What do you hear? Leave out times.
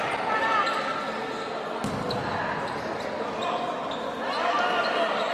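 Live sound of an indoor futsal game in an echoing gymnasium: shouting voices from players and spectators, with the ball thudding as it is kicked and bounces on the court.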